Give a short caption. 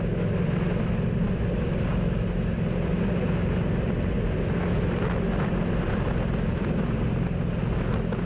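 Steady drone of a vehicle driving at an even speed, its engine and road noise mixed with a rush of wind from the sandstorm.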